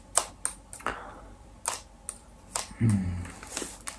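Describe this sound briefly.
Scattered soft clicks and taps of hands handling a small notebook, about a dozen irregular ticks.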